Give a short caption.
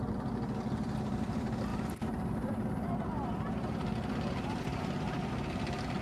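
A cargo trawler's inboard engine running steadily under way, a low, even drone with a rushing splash of water from the bow wave.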